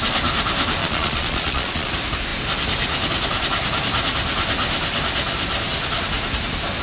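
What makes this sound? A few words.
crayon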